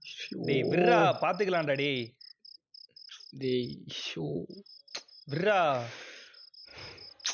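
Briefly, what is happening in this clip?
A man crying in anguish: several drawn-out wails with sobbing breaths between them, over a cricket chirping in a steady fast pulse.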